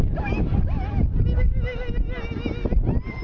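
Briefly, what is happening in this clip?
Wind buffeting the microphone with a steady low rumble.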